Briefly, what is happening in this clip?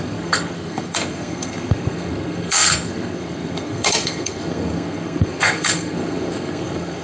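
Steel spoon clinking against glass bowls in scattered sharp taps as gulab jamun are spooned out of syrup into a glass serving dish.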